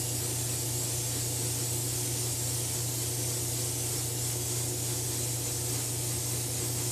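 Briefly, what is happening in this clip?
Gravity-feed airbrush spraying paint, a steady hiss of air and paint over a steady low hum.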